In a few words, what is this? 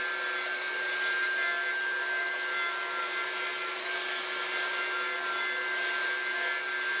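CNC router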